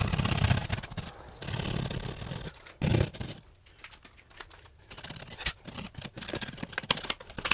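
Hand jab saw cutting through drywall in rough rasping strokes, with a single thump about two and a half seconds in. Lighter scraping and clicks follow as the edges of the square opening are trimmed.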